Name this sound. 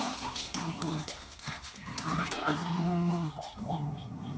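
dog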